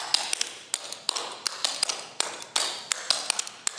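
Clogging shoe taps striking a wooden floor in a quick, uneven rhythm of several sharp clicks a second: four clogging basics, each a double step and a rock step.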